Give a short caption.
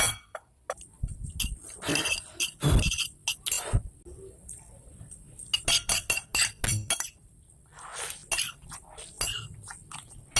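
Spoon and dish clinks: a spoon tapping and scraping on a ceramic plate, in many short, scattered clinks with quieter gaps between.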